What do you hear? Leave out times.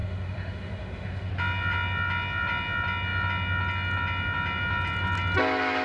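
Union Pacific freight locomotive's air horn blowing two long blasts, its whistle signal for the grade crossing.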